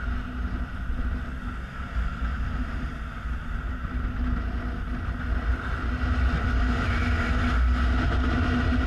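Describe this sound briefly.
Yamaha Xenter 150cc single-cylinder four-stroke scooter engine running on the move, with wind rush. It grows louder as speed builds.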